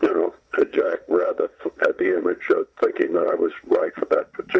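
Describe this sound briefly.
A person talking steadily over a telephone line.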